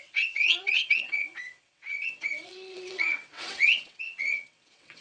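Budgerigar chirping: a quick run of short, high chirps that sweep up and down, a brief pause a little past one and a half seconds in, then more scattered chirps.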